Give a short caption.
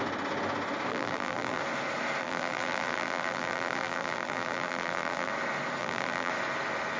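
Recycling plant machinery running steadily, a continuous mechanical drone with several constant hum tones.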